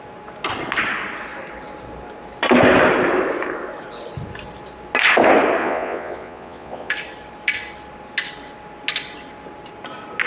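Russian pyramid billiards shot: sharp clacks of the large white balls being struck and colliding, the loudest about two and a half seconds in, then another pair of clacks a few seconds later. Near the end comes a run of lighter clicks, about two-thirds of a second apart.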